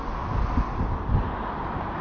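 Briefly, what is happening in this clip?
A vehicle passing along a street.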